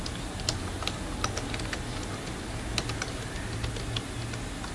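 Scattered light clicks of computer input (keyboard and mouse) at irregular intervals, over a steady low hum.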